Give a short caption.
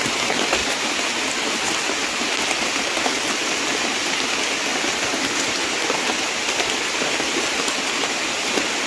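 Steady patter of rain falling on forest foliage, with many small drips landing at random.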